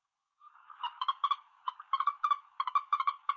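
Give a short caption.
Animal calls in two stretches.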